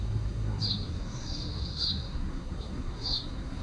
Una grabación tomada con mi dr-05x en un parque pequeño de san luis potosí